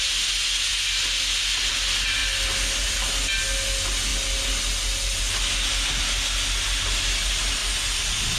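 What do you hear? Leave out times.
Steam locomotive hissing loudly and steadily as steam blows out low along its side.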